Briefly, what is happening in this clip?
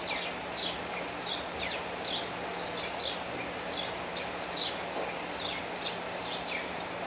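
Small birds chirping.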